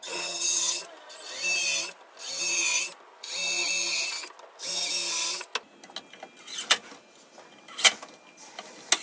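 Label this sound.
nail gun and drill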